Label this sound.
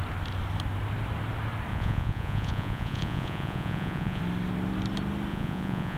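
engine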